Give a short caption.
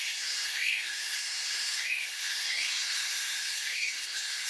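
Cockatiel chicks begging to be fed.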